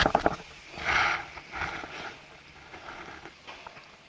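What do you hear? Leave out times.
Snowboard sliding and carving down packed snow.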